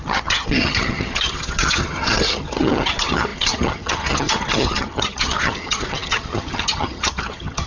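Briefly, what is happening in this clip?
Close-miked eating sounds of two people eating rice and meat curry by hand: wet chewing and lip-smacking in a dense run of clicks, with fingers and food scraping against stainless steel plates.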